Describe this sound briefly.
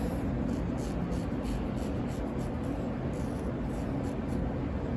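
Straight razor scraping through lathered stubble on a customer's cheek during a face shave, in short repeated strokes with a raspy, gritty sound.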